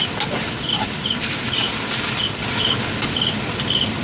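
Oil sizzling steadily as squash fries deep-fry in a pan, with two sharp taps of the stirring utensil on the pan just after the start. A cricket chirps about twice a second throughout.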